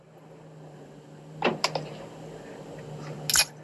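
A paper or foil food wrapper crinkling as the wrapped food is handled: a couple of faint crackles partway through and one louder, short crinkle near the end. A steady low hum runs underneath.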